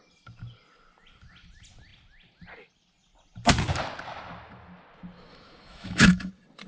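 Small birds chirping in quick repeated falling notes, then a single shotgun blast about three seconds in that echoes and fades over about a second. A second sharp bang, the loudest sound, follows about three seconds later, with more loud knocks near the end.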